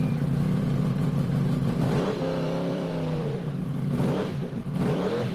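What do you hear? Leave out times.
Yamaha YZF-R1's freshly rebuilt crossplane inline-four race engine, heard through a Hindle exhaust, fires up and idles.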